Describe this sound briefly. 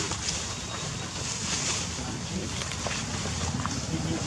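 Indistinct background voices over a steady outdoor hiss, with no clear words.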